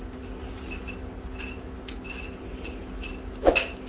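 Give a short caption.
Small clicks and light metallic ticks of plastic and metal parts as a laser printer's fuser unit is reassembled and fitted by hand, with two louder knocks.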